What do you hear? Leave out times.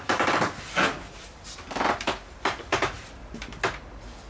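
Irregular knocking and clattering inside a locomotive cab.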